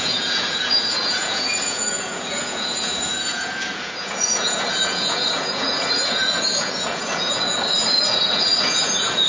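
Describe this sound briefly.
Heavy demolition machinery working steel: a steady grinding clatter with many short, shifting high-pitched metal squeals and screeches over it.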